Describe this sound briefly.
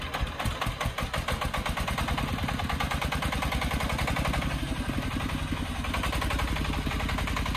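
Single-cylinder diesel engine of a loaded three-wheeled công nông dump truck running with a fast, even beat.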